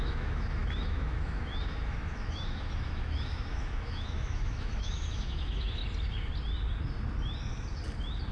all the mornings of the ... - jun 8 2013 saturday 09:19